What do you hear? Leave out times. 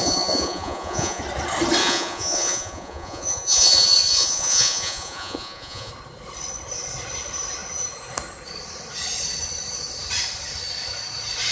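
Freight train's steel wheels squealing on and off in high, thin tones as the cars take a curve, over the rumble of the cars rolling. The rumble fades as the train pulls away.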